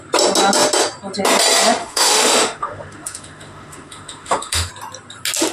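Steel spoon and utensils clattering and scraping against a pressure cooker pan and the stove top while chhole is stirred. There is a loud run of clatter in the first three seconds, then a few light clinks.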